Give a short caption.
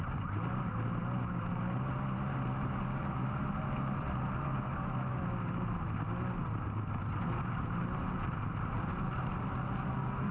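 A Can-Am Maverick X3's turbocharged three-cylinder engine being driven hard, its pitch rising and falling as the throttle is worked, with a high whine over the engine note.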